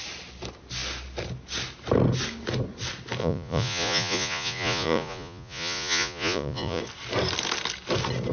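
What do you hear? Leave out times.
A sheet of gold foil over slime crinkling and crackling as it is pressed and handled. After a short break, hands press into a blue fluffy slime with scattered soft crackles and pops.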